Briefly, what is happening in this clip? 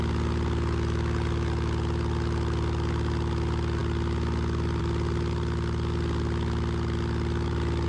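Cessna 210's piston engine and propeller running at a steady, unchanging pitch while the plane rolls along a dirt strip.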